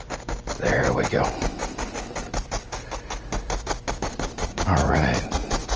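A dry two-inch brush tapped rapidly and evenly against an oil-painted canvas: a fast, soft patter of small taps. This is wet-on-wet misting, blending the base of a mountain.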